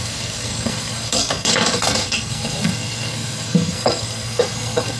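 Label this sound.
frying pan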